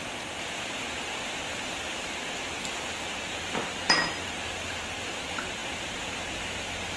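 A steady hiss with a single sharp metallic clink about three and a half seconds in that rings briefly, a smaller tap just before it: steel parts of a front shock absorber knocking together as its rod and seal guide are worked out of the tube.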